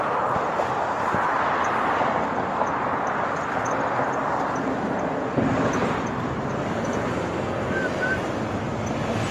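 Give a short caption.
Road traffic: the steady hiss and rumble of passing vehicles, swelling and fading as they go by.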